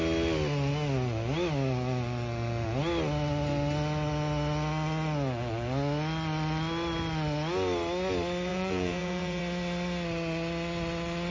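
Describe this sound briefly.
FarmMac F660 chainsaw, a Stihl 660 clone with a big two-stroke engine. It idles with a string of short throttle blips.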